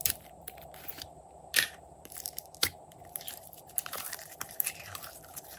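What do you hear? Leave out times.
Orange glitter slime being squeezed by hand out of a clear plastic tube, making irregular crackling and sticky clicking and popping, with a few louder snaps.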